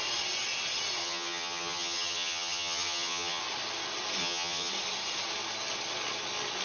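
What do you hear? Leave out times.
Electric angle grinder cutting into a seized U-joint held in a vise. It is steadily loaded for most of the time.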